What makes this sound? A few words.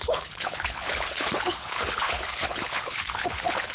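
water sloshing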